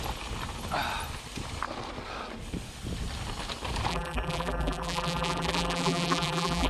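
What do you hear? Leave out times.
Mountain bike descending a rocky dirt singletrack: wind buffeting the camera microphone over the rumble of tyres rolling on dirt and loose rock, with the bike's frequent small clicks and rattles.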